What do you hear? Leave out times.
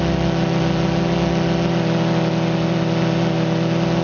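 Multirotor drone's motors and propellers giving a steady, even hum with several pitches layered together, heard from the camera on board.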